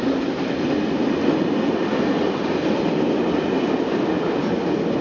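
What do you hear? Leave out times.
Freight train of pressurised gas tank wagons rolling past close by: a steady rumble and rattle of steel wheels on the rails, with the clack of wheels over rail joints.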